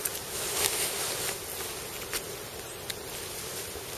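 Irregular rustling and scraping as gloved hands skin a deer, working the hide loose from the carcass, with a few soft clicks.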